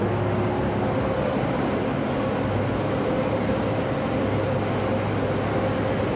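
Automatic touchless car wash gantry running over a car: a loud, steady rushing noise with a faint steady hum under it.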